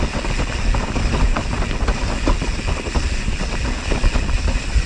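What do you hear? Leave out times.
Mountain bike ridden along a dirt trail, heard from the bike: a steady rumble of tyres on the ground, wind on the microphone, and the bike rattling and knocking over bumps.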